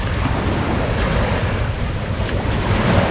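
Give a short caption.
Small waves washing onto a pebble beach, with wind buffeting the microphone in a steady low rumble.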